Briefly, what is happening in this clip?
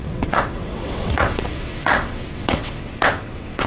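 Slow, unhurried hand clapping.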